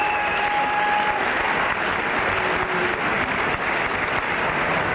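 Crowd applauding steadily, with a single held tone sounding over it for the first second and a half.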